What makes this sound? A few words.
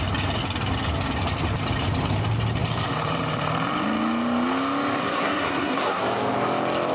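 car engine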